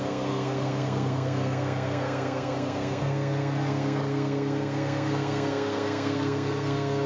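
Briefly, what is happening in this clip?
John Deere 3046R compact tractor's diesel engine running steadily at mowing speed while driving a 12-foot Woods Turf Batwing rotary mower through tall grass.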